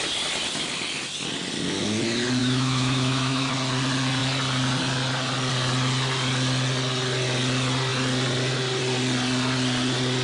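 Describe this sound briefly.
Plastering machine (G4) spraying thin plaster through a compressed-air spray gun onto a wall: a loud, steady hiss of air and plaster.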